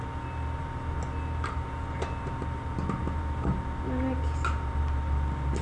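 Scattered light clicks and taps of small objects being handled, about six at uneven intervals, over a steady electrical hum.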